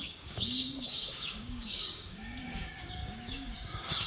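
A dove cooing: a steady run of low, rounded coos, about one every half second. Small birds chirp high a few times in the first two seconds.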